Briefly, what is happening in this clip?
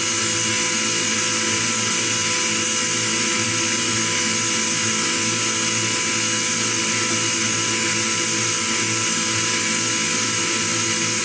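CNC milling machine running steadily: the spindle whines while an endmill cuts a metal block, a constant machine drone made of several fixed high tones.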